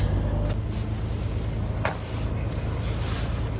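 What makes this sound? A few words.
bus engine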